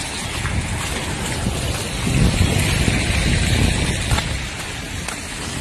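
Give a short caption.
Wind buffeting the microphone outdoors in a storm.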